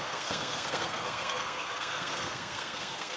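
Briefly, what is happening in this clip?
Distant, steady roar of a Boeing 737-800's CFM56-7B jet engines on final approach.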